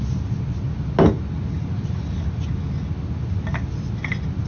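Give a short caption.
Wooden knocks and clicks as an old wooden mallet head and its handle are handled and set down on a wooden workbench.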